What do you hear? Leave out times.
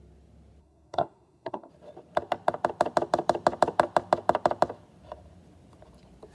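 Upturned plastic glue bottle knocked against the rim of a clear mixing bowl to get the last of the glue out.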